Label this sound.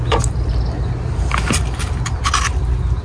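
clicks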